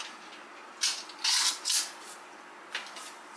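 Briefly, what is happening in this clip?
Scattered sharp clicks and metallic snaps from a steel tape measure being pulled out and let back in against a window frame.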